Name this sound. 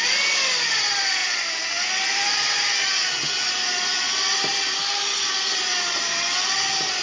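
polisher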